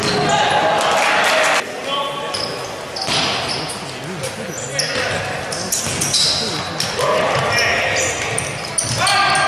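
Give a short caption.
Futsal ball being kicked and bouncing on a wooden sports-hall floor, echoing in the hall, amid voices calling out from players and spectators.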